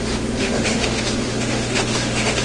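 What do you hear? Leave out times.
Mechanical pencil, a Zebra M402, writing on lined spiral-notebook paper: faint, irregular scratching strokes over a steady low hum and tape hiss.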